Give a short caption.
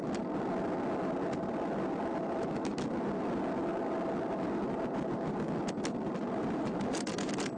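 Steady rush of wind and tyre noise from a road bike rolling fast on asphalt, heard through a bike-mounted camera's microphone, with a faint steady hum and frequent small sharp clicks over bumps in the road.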